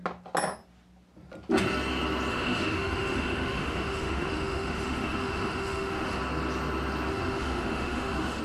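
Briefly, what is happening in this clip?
Milling machine spindle running steadily under power as it drives a tap into a 5/16-24 hole in a metal ring.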